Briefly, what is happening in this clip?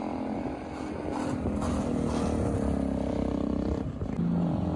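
Motorcycle engine revving and easing off repeatedly as the bike is ridden through a corner, rising to several loud peaks.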